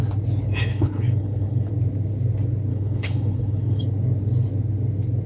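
A duster wiping a whiteboard, then a marker tapping and writing on the board, with a few small clicks, over a steady low electrical or fan hum.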